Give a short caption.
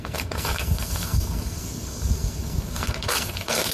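Clear plastic vacuum-compression bag crinkling and crackling as it is handled and opened to let the compressed cushion inside take in air.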